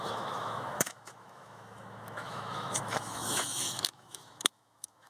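Sharp knocks of a plastic water bottle landing on pavement after being flipped, the loudest about half a second in and just before four and a half seconds in. They sit over outdoor background hiss that drops away abruptly twice.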